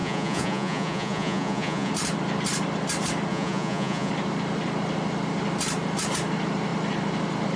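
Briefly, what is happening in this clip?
Sawmill's large circular head saw and its machinery running with a steady hum.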